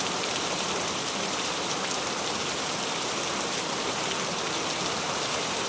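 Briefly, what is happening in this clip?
Steady rain falling, even and unbroken: a rain ambience recording.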